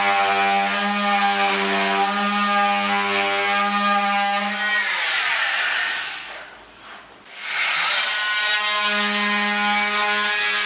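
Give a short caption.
Oscillating multi-tool cutting into the base of an oak partition-frame post, undercutting it so a floorboard can slide beneath. It gives a steady high buzz with the blade rasping in the wood.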